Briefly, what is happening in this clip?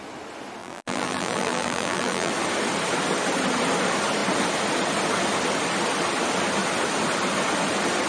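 Waterfall water rushing steadily, with two abrupt changes in loudness and character where the recording cuts between falls. The last and loudest stretch, after a brief dropout, has more deep rumble and fine splashing.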